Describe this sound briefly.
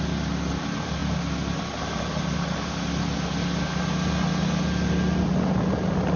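Go Devil surface-drive mud boat motor running steadily under way, heard from aboard the boat.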